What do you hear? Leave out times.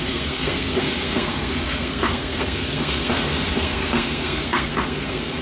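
Shrimp and potatoes sizzling steadily in a frying pan while a wooden spatula stirs them, with a few sharp clicks of the spatula against the pan.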